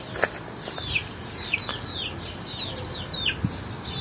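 Chicks peeping faintly: a run of short, high peeps, each falling in pitch, several a second, with a couple of soft knocks.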